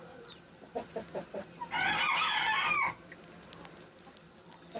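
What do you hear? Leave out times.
Australorp chickens calling.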